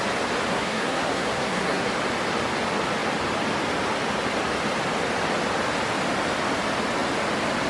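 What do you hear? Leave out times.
Waterfall and its stream cascading over rocks: a steady rush of falling water.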